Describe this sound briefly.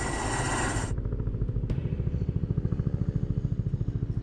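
Motor vehicle engines running.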